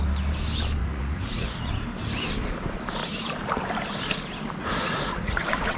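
Fly line being stripped in by hand through the rod guides, a rhythmic swish about every three-quarters of a second as the fly is retrieved.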